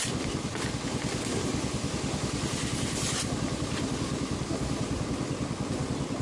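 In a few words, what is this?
knife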